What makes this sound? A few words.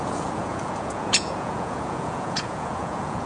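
woodpecker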